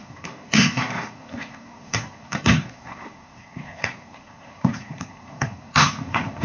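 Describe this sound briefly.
Plastic K'nex rods and connectors being handled and clicked together on a wooden table: scattered sharp clicks, three of them much louder than the rest, with soft rattling between.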